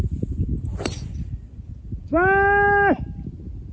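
A golf club strikes a ball about a second in: a single sharp crack. A second or so later comes a louder, flat, held pitched tone with overtones, lasting under a second, from an unseen source.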